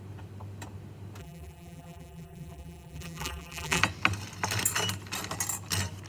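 Small metal parts clicking and clinking against perforated VEX steel plates as a screw and hex nut are fitted by hand, with a few light clicks and then a quick run of rattling clicks about halfway through. A steady low hum sits underneath.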